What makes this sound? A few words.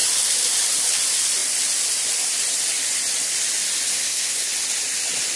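waterfall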